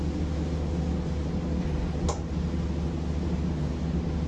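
Interior ride noise of a 2006 Orion VII city bus under way: a steady low drone from the diesel engine and drivetrain with road noise. A single sharp click or rattle sounds about halfway through.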